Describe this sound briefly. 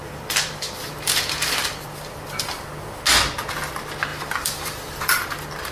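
Scattered light taps, clicks and paper rustles as a flexible curve ruler is laid down and pressed flat onto paper on a workbench.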